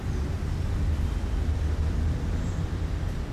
Cra., Medellín, Belén, Medellín, Antioquia, Colombia - Parqueadero
A simple vista parece un simple lugar donde se dejan estacionados los autos, más conocido como “parqueadero”. La verdad tiene un significado mucho más especial, los vehículos suelen ser los frutos del esfuerzo de sus dueños, símbolo de que continuar luchando a pesarde las adversidades tiene un gran valor, tanto es así que merecen un lugar especial donde ser custodiados con los mejores cuidados